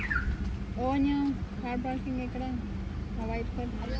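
People's voices talking and calling at a distance in short phrases, with a bird giving a couple of quick falling chirps at the very start, over a steady low rumble.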